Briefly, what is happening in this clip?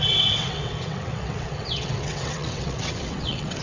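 Small birds calling.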